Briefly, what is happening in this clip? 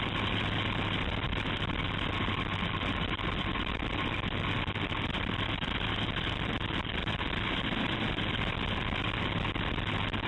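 Small open-cockpit race car's engine running steadily at speed, heard from the onboard camera as a loud, unbroken drone.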